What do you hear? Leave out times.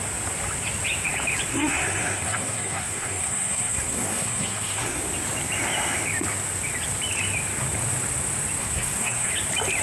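Water buffalo moving through a muddy pond, the water lapping and sloshing around their bodies with scattered small splashes, over a steady high-pitched drone.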